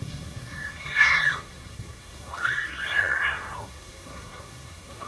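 A hungry kitten meowing three times, each call rising and then falling in pitch, the middle one the longest.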